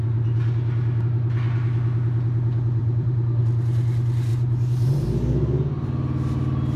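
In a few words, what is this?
fire truck engine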